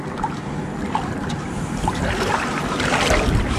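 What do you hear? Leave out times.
A small hooked snook splashing and thrashing at the water's surface as it is reeled in.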